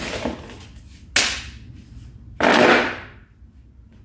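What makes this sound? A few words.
fan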